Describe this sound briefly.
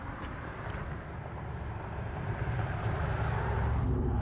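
A car driving past.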